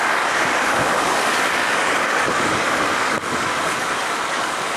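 Steady rushing noise of a wind-driven brush fire and the wind itself, with a few faint crackles; it drops briefly about three and a half seconds in.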